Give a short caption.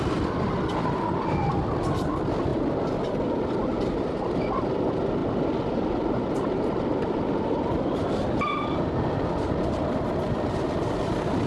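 A British Rail Class 66 diesel locomotive under way, heard from the cab: its EMD two-stroke V12 engine runs over the steady rumble of the wheels on the rails.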